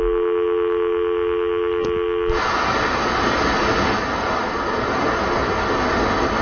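Telephone line tone of two steady pitches after the call drops, lasting about two and a half seconds and cutting off suddenly. A loud, steady rushing noise follows for the rest of the time.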